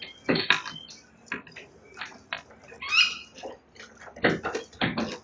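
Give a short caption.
Sulphur-crested cockatoos gnawing the wooden verandah rail with their beaks: a rapid, irregular run of cracks and crunches as they splinter the timber.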